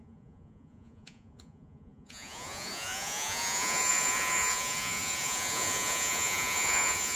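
OPOLAR cordless electric air duster spinning up a little under two and a half seconds in with a rising whine, then running steadily at full speed with a high whine over the rush of air. Its motor begins winding down at the very end.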